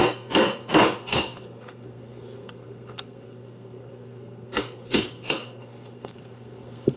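Hammer tapping a pin punch to drive the pins out of a Charter Arms Bulldog revolver frame. Five quick metallic taps, then after a pause of about three seconds three more, each with a short high ring.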